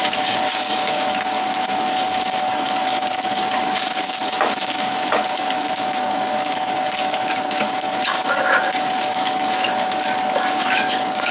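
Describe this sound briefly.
Bacon slices sizzling in a frying pan as wooden chopsticks turn them, a dense steady hiss.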